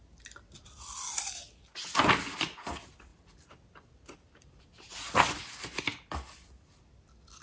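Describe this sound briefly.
Close-up eating sounds: crisp apple slices crunched and chewed in several separate bursts, with short quiet gaps between bites.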